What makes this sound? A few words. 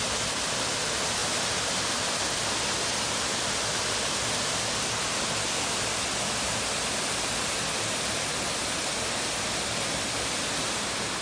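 dam spillway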